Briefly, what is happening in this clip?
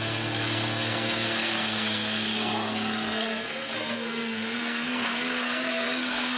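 Diesel pickup truck pulling a sled at full throttle.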